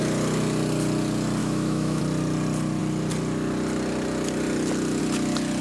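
Champion 2800-watt inverter generator running steadily under load, powering an RV's 15,000 BTU air conditioner.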